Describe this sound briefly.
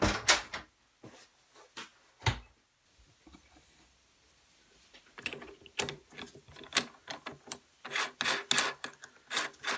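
Metal clicks, clinks and knocks as a drill bit is fitted and tightened in a drill press chuck with a chuck key.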